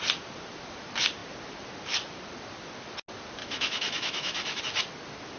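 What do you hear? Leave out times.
Nail file rasping across a fingernail.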